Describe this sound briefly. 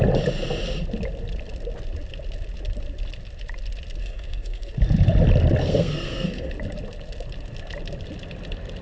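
A diver breathing underwater, probably through a scuba regulator.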